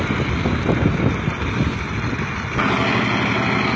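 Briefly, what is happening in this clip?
Wind buffeting a phone microphone outdoors.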